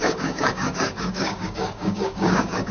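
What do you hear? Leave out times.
Hard grip wax (tin kick wax) rubbed onto the kick zone of a classic cross-country ski's base in quick, repeated back-and-forth strokes: a quiet, rhythmic dry scraping.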